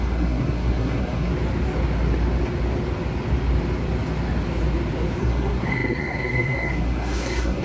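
Interior of a Baltimore light rail car standing at a station, with the steady low hum and rumble of its onboard equipment. About five and a half seconds in, a single steady high beep sounds for about a second, followed by a short hiss.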